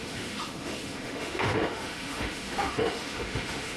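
Dishes and kitchen utensils knocking and clinking on a counter, four or five short sharp knocks over a steady rushing noise.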